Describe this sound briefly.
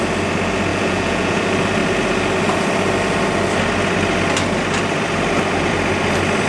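Diesel engine of a John Deere compact tractor running steadily as its grapple moves logs, with a couple of short knocks along the way.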